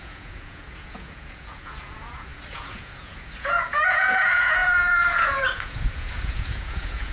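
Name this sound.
rooster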